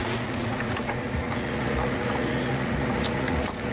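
A steady low hum runs throughout, with a few faint clicks and knocks as a cable is handled under a car's dashboard.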